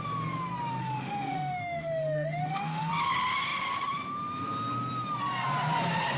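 Police car siren wailing slowly: its pitch falls for nearly three seconds, rises again, holds, then falls once more, over the steady running of car engines. Louder rushes of car noise come around halfway and again near the end.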